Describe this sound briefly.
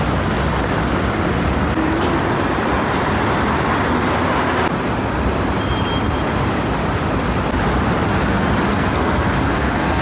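Street traffic noise.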